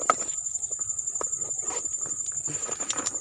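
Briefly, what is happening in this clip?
Insects making a steady, high-pitched pulsing buzz.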